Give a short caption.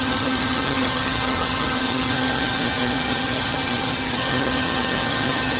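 Steady machine hum with a constant low tone over an even hiss, unchanging throughout.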